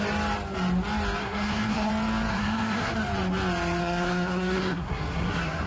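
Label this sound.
car engine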